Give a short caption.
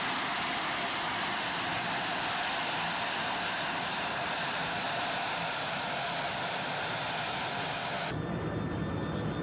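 Turbofan engines of a taxiing twin-engine business jet, a steady jet noise with a strong high hiss.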